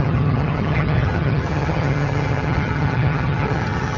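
Diesel engine of a 5-ton knuckle-boom grab truck running steadily with a deep, even hum, driving the hydraulic crane as the grapple is swung.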